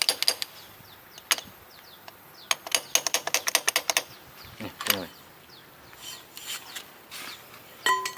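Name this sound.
hammer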